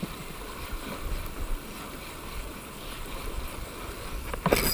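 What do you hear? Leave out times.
Wind and water noise on the microphone of a small boat at sea: a steady low rumble with a few light knocks.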